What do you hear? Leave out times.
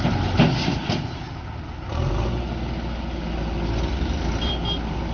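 Diesel engines of a JCB 3DX backhoe loader and a farm tractor running, their note rising and falling as the machines work.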